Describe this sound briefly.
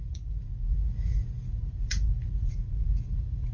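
YF Smart ball-bearing folding knife being flicked open and shaken shut.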